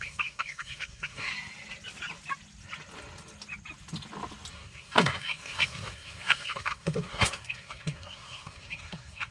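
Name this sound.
chickens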